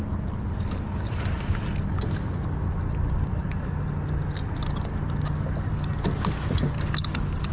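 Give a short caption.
Small metal clicks and clinks of a fish lip-gripper and pliers while a small catfish is unhooked and the line handled, with a few louder knocks, over a steady low hum.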